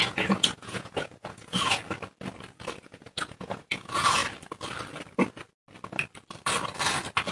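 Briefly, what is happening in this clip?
Two people biting into and chewing wedges of fresh watermelon.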